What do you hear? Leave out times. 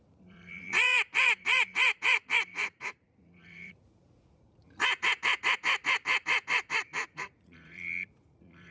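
Hand-held duck call blown by a hunter to imitate a mallard hen: loud quacks in several fast runs.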